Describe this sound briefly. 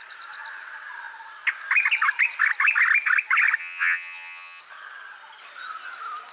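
Outdoor nature ambience.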